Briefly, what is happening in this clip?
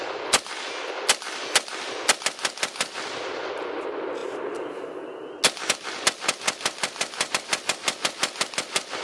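Sig Sauer MCX Rattler short-barreled rifle in 5.56 firing.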